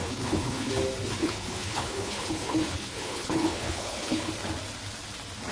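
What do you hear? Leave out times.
Sliced spiny gourd and onions sizzling in oil in a kadhai over a high gas flame, stirred and scraped around the pan with a wooden spatula.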